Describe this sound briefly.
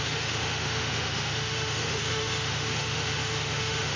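John Deere 5036D tractor's three-cylinder diesel engine running steadily under way, heard from the driver's seat.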